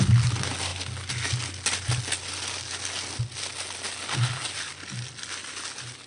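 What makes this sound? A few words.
plastic wrap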